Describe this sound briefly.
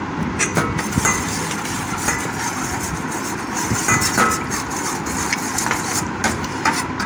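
Metal spoon stirring a thin liquid marinade in a stainless steel bowl, clinking against the sides again and again.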